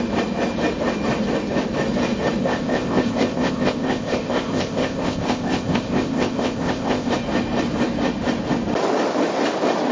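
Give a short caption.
Steady rumble and clatter of a moving freight train, heard from on board an open-sided freight car.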